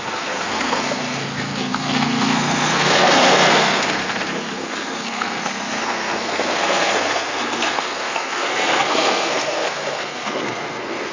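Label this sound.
waves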